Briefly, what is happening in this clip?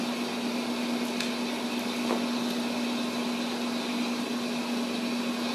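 A steady hum with one constant low tone over a hiss, like a household appliance or fan running, with a few faint ticks.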